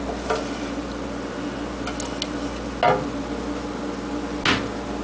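Two sharp knocks about a second and a half apart as a green aquarium net and a clear plastic container are handled. The second knock is louder. A low steady hum runs underneath.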